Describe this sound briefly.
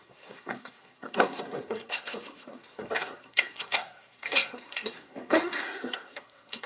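Metal hand tools, a pry bar and a screwdriver, clinking and scraping against the parking-brake shoes and their return springs on a Jeep Grand Cherokee's rear drum-in-hat brake. Irregular metallic clinks and scrapes come in clusters with short pauses.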